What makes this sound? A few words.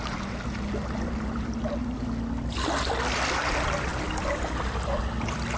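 waves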